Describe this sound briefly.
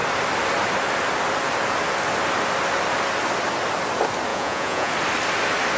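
Steady rushing noise, like a fan or background hiss.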